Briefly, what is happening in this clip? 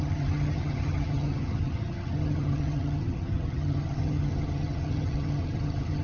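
The Isuzu six-cylinder turbo diesel of a Case CX210 tracked excavator running steadily while the boom, arm and bucket are worked.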